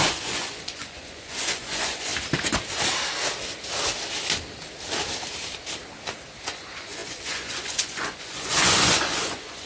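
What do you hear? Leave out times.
Rustling of a woven plastic sack and crunching of styrofoam pieces as they are gathered up and stuffed into it, in irregular bursts with small clicks.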